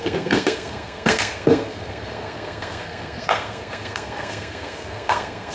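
Chopsticks clicking and knocking against a metal pan as pieces of fish are turned in their seasoning. Several taps come close together at first, the loudest just before the two-second mark, then single taps every couple of seconds.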